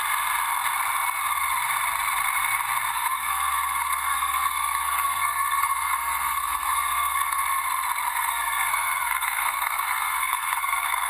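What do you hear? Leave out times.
Ducati Sport 1000's air-cooled L-twin engine running steadily as the motorcycle is ridden, heard from a camera mounted on the bike beside the front fork.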